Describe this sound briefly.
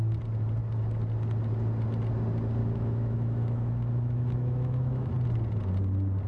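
2010 Mazda 3's four-cylinder engine droning through its Corksport dual aftermarket exhaust, heard inside the cabin while cruising.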